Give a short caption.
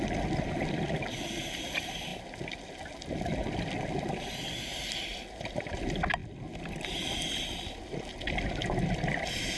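Scuba diver breathing through a regulator, recorded underwater.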